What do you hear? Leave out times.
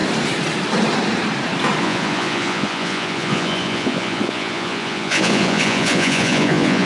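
Steady running noise of workshop machinery.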